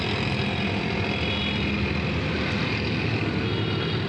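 Steady traffic noise heard from a moving vehicle: engines and tyres on the road, with cars and motorcycles close alongside.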